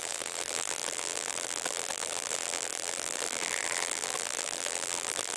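Steady background hiss with a faint, even hum underneath; no distinct events.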